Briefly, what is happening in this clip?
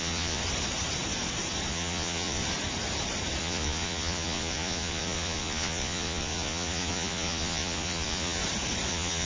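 Water spilling over the edge of a concrete low-water crossing.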